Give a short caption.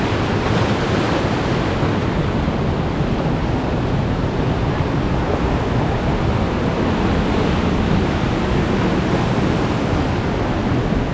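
Heavy surf breaking and washing over a rocky shore at high tide: a continuous rush of churning water that swells several times as bigger waves break. Wind buffets the microphone underneath.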